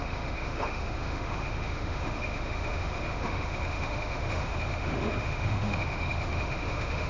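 Diesel locomotive engine idling with a steady low rumble, and a steady high-pitched tone running over it.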